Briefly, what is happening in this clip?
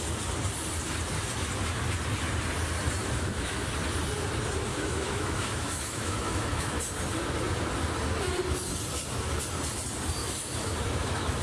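Freight train of crude-oil tank cars rolling past close by: a steady rumble and clatter of steel wheels on the rails.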